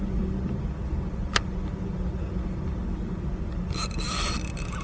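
Steady low rush of a small river's flowing water, with a single sharp click about one and a half seconds in and a louder high-pitched hiss starting near the end.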